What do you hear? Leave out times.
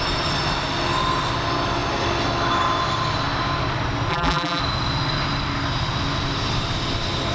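Norfolk Southern intermodal freight train rolling past: a steady rumble of wheels on rail.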